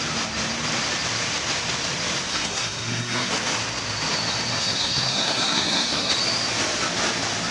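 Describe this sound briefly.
Heavy rain and traffic on a flooded street: a steady rush of water and tyre spray, with vehicle engines running low underneath.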